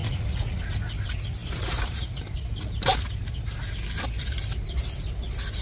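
Foam being trimmed with a blade: a run of short, irregular cutting and scraping strokes, one louder snap about two and a half seconds in, over a steady low rumble.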